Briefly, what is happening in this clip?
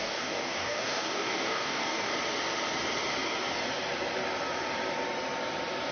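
Handheld electric hair dryer blowing on a wet cat's fur.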